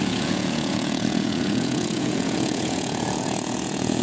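Small engines of several racing ride-on lawn mowers running hard together, a loud steady drone of overlapping engine notes.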